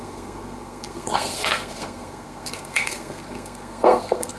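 Small handling sounds of gluing a 3D-printed part on a silicone work mat: a soft rustle, a light click, then a sharp knock about four seconds in as a small plastic super glue bottle is set down on the wooden bench.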